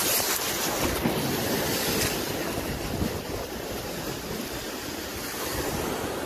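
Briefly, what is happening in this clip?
Wind blowing across the phone's microphone, with sea waves washing against the breakwater's concrete tetrapods.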